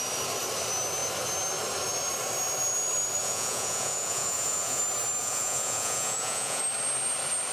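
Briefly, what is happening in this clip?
Homemade turbocharger jet engine running.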